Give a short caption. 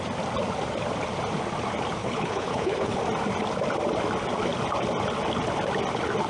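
Water pouring from a bamboo spout into a stone basin.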